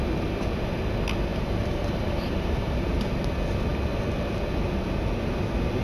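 Inside a Z20900 RER commuter train running through a tunnel: steady rumble of the wheels and running gear, with a few light clicks.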